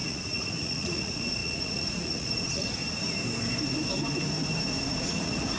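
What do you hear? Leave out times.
Steady insect chorus, a constant high-pitched drone with no breaks, with faint distant voices underneath.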